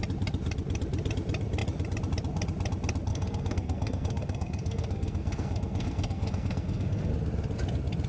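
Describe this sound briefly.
Harley-Davidson V-twin motorcycle engine idling with a quick, uneven beat while the bike sits in traffic.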